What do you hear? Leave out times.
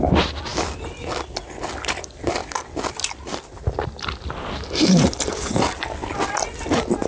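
Close-miked eating of mutton curry with rice by hand: wet chewing, biting and lip smacks, mixed with fingers squishing rice and gravy on a steel plate. The sounds come in an irregular stream of clicks.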